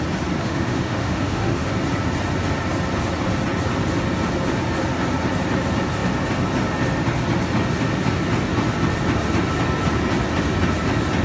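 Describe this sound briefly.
CHM-SGT1700 synchro-fly paper sheeter running at speed: a loud, steady mechanical noise from paper web running over steel rollers into the cutter.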